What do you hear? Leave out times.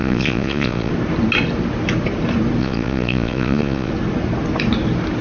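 Close-miked chewing, with scattered small wet mouth clicks and a few sharper clicks, over a steady low hum.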